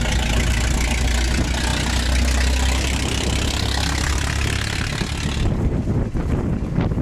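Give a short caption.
1916 Stutz Bearcat's four-cylinder engine running as the open car drives past, with a steady low engine note.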